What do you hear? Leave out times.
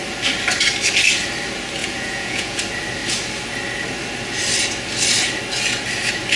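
Light clicks, taps and rubbing of thin wooden pieces being handled and pressed together into a small tray.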